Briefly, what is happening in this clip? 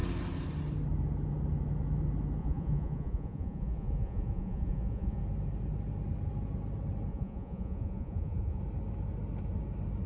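Steady low rumble of an idling vehicle.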